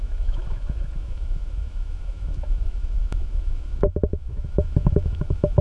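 Muffled underwater sound heard through a GoPro's waterproof housing just below the sea surface: a steady low rumble of moving water. About two thirds of the way through there is a run of short clicks and knocks.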